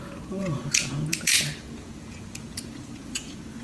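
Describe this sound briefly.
Cooked shellfish shell being pulled apart by hand, cracking and snapping. There are a few sharp cracks.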